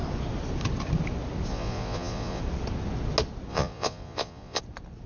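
A heavy fixed-blade knife (Schrade SCHF10) hacking at a dead pine knot: five sharp chopping knocks about three seconds in, roughly three a second, the first the loudest.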